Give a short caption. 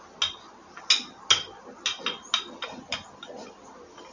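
Wooden rolling pin working a stuffed potato paratha on a stone countertop: scattered sharp clicks and knocks as the pin rolls and strikes the stone.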